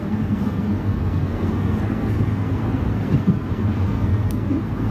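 Steady low background rumble with no clear speech, and one brief faint click about three quarters of the way through.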